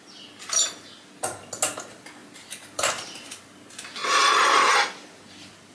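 Objects being handled: a few light clicks and knocks, then a louder rush of noise about a second long just past the middle, and the sound cuts off abruptly near the end.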